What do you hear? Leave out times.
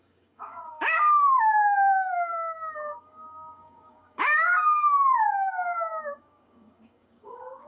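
Maltese dog howling.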